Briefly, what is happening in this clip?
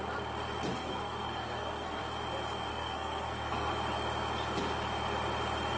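Old Dodge pickup truck's engine idling steadily, a low, even hum.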